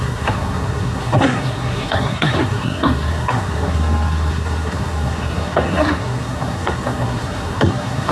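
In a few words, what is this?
metal bracket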